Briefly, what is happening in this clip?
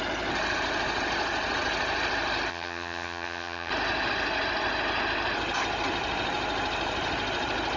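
Engine of a small rubber-tracked rice carrier, heavily loaded with sacks, running steadily as it crawls through mud.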